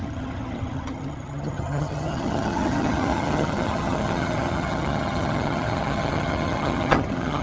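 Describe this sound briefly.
Mack LR garbage truck with a Heil Odyssey Curotto-Can body at work: the diesel engine runs with a steady hydraulic whine and repeated metal clanks and bangs.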